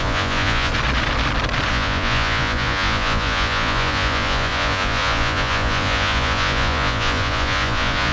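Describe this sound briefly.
Steady road and wind noise of a car driving along a freeway, an even rushing sound that stays the same throughout.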